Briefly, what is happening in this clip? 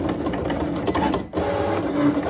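Cricut Explore 3 cutting machine running a test cut, its carriage and rollers whirring and rattling continuously.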